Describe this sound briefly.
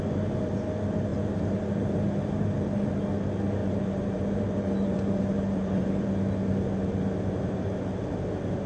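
Running noise of an Akita Shinkansen E3-series train heard inside the passenger cabin: a steady rumble of wheels on rail with a low motor hum whose pitch sinks slowly, as the train slows for a stop.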